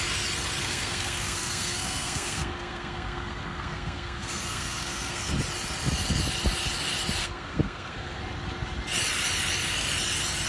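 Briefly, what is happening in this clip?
Aerosol can of temporary blue hair-colour spray hissing in repeated sprays: three short bursts.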